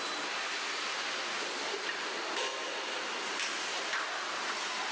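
Injection moulding machine running with a steady noisy hum while the crate mould opens, with several sharp clacks from about two seconds in as the mould parts and the crate is ejected.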